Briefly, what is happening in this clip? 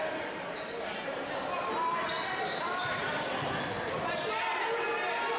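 A basketball being dribbled on a hardwood gym floor, with many overlapping voices from the crowd in the stands echoing through the large gym.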